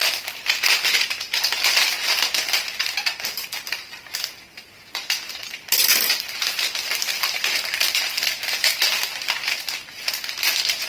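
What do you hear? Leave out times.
Sheets of bouquet wrapping paper crinkling and rustling as hands gather and bunch them tightly at the neck of a flower bouquet, in uneven spells with a couple of short pauses.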